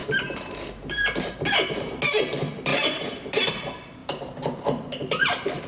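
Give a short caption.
Ratchet wrench clicking in rapid runs with short pauses, turning bolts screwed into a VAZ 2110 rear brake drum to press the drum off the hub.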